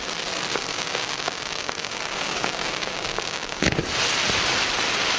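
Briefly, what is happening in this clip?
Fireworks display: a continuous dense crackle and hiss from white sparkling fountains and rising comets.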